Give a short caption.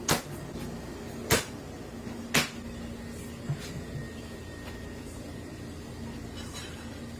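Large kitchen knife chopping through raw octopus onto a plastic cutting board.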